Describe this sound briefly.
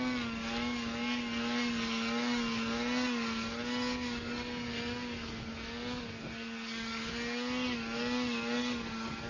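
V-Bat 3.0 model tail-sitter drone's ducted fan running steadily in an autonomous hover.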